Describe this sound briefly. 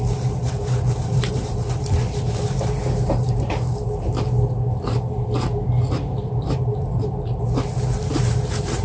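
Eating sounds: soft chewing and a plastic-gloved hand working rice and chicken on a plate, heard as scattered small clicks and scrapes over a steady low hum.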